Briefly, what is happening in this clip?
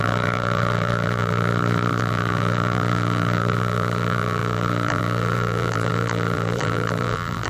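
Yamaha R15 V3's 155 cc single-cylinder engine running at a steady note as the motorcycle rides a rough dirt track, with scattered clicks and rattles.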